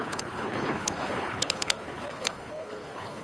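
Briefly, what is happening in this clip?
Open-air arena ambience.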